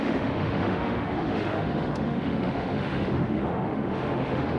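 Eurofighter Typhoon's twin Eurojet EJ200 jet engines running in afterburner, a steady rumbling jet noise as the fighter climbs away.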